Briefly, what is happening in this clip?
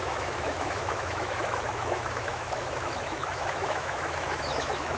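Shallow river water rushing and burbling steadily over a rocky riffle.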